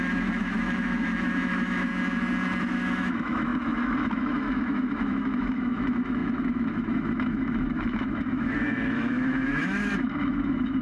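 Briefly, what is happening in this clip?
Steady, loud running drone of a small race vehicle travelling at speed, recorded on board, with road and wind noise.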